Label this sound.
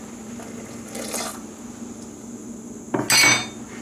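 measuring cup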